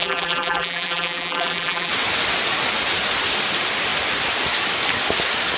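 Steady, even hiss with no pitch or rhythm, and a single faint click about five seconds in.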